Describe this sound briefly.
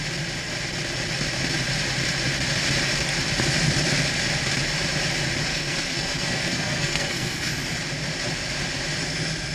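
Motorcycle cruising at a steady speed.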